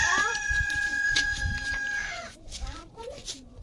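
A rooster crowing: one long held call, rising at the start and then holding steady for about two seconds before it breaks off.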